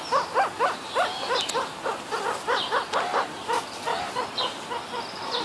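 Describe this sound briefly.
Meerkats calling.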